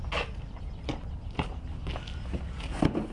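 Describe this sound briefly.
Short knocks like footsteps on concrete.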